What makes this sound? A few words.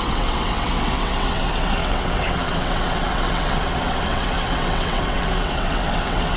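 diesel engine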